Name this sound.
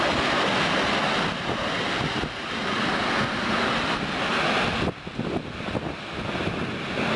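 jet engine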